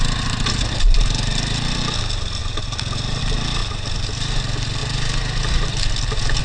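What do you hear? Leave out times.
Engine of a two-wheel-drive off-road motorcycle running steadily as the bike rides over rough ground, with a low hum and a few brief swells in loudness.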